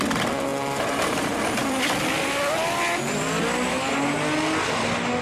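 Two drag cars launching and accelerating hard down the strip, led by a turbocharged all-wheel-drive Honda Civic revving to about 11,000 rpm. The engine pitch climbs, drops at each gear change and climbs again, with a quick run of crackles about half a second in.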